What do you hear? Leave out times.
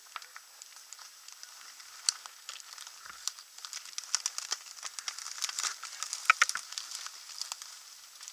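Mountain bike riding through woodland undergrowth.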